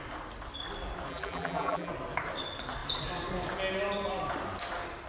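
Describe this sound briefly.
Table tennis balls clicking off bats and tables in doubles rallies, a quick run of short, high pings and taps, with more rallies on nearby tables adding further clicks.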